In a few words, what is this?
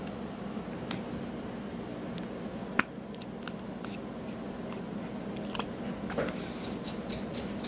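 room tone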